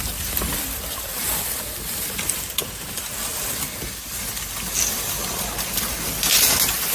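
African elephant feeding on dry grass and twigs: stems rustling and crackling as it pulls and chews them, with a louder burst of crackling about six seconds in.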